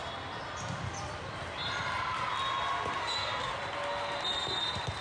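Volleyballs bouncing and thudding on the sport-court floor, a few sharp hits in the second half, over the steady murmur of players and spectators in a large echoing hall.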